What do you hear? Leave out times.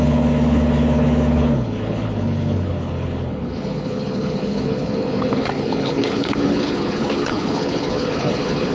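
Sailboat's engine running steadily while motoring.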